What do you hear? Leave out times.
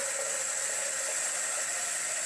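Kitchen sink tap running in a steady hiss, filling a plastic jug with water.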